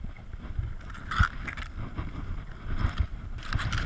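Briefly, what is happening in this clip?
Wind rumble and handling noise on a body-worn camera's microphone, with rustling and scraping of clothing, rifle sling and scrub as the hunter moves with a scoped rifle.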